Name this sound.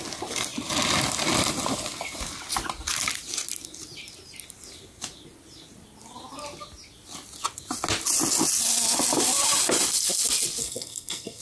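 pouring powder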